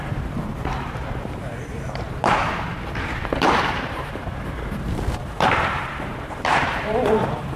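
Four sharp smacks, irregularly spaced, each with a short echo in a large indoor hall: baseballs popping into leather fielding gloves during ground-ball and throwing drills.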